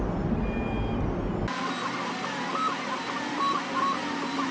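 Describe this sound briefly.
iDraw 2.0 pen plotter's stepper motors whining as they drive the pen carriage along each line.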